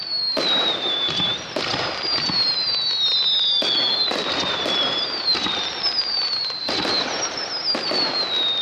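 Starmine fireworks barrage: a string of high whistles, each falling in pitch over about a second and a half and overlapping the next, among sharp launch thumps and bursting cracks.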